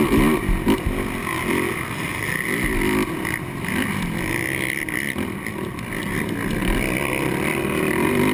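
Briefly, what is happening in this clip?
Kawasaki KFX450R quad's single-cylinder four-stroke engine at race pace, revving up and falling back again and again as the rider works the throttle and gears.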